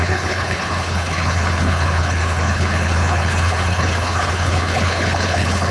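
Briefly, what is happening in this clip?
Komatsu D31P bulldozer's diesel engine running steadily with a strong low hum and small rises and dips in load.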